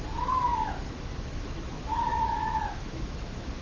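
Two short pitched animal calls over a quiet room: the first, under a second in, rises and falls; the second, about two seconds in, is longer and nearly level.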